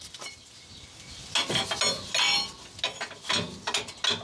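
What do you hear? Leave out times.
Metal tools and steel suspension parts knocking and clinking as the rear leaf spring shackles are refitted: a string of separate sharp clanks.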